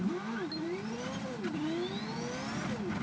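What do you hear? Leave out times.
Yutong ZK6831HGA city bus heard from the driver's seat while under way: its engine and drivetrain run with a whine that swoops up and down in pitch again and again over a steady rush of road noise.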